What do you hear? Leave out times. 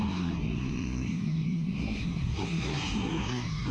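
Motocross dirt bike engine revving up and down, its pitch rising and falling several times as the rider works the throttle over the track.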